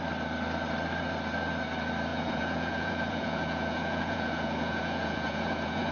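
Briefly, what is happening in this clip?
Heavy farm machinery engines running.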